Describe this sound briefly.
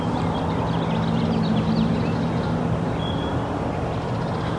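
Distant birds chirping now and then over a steady low hum of outdoor background noise.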